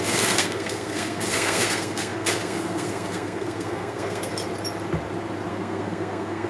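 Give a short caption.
Handling noise from a leather handbag being opened and turned.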